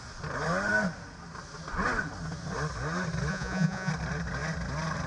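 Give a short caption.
Two-stroke stand-up jet ski engine revving.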